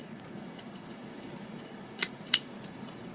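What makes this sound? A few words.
audio plug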